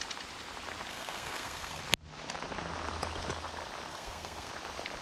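Steady rain falling on a river and the bank around it: an even hiss with many close drops ticking on nearby surfaces. There is one sharp click about two seconds in.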